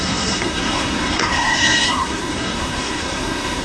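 Steady murmur of a large ice arena. About one and a half seconds in comes a sharp click, followed at once by a short, high squeak lasting under a second that rises slightly at its end.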